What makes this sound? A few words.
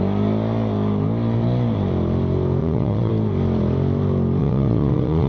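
ATV engine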